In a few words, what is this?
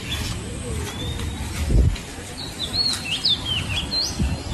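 bird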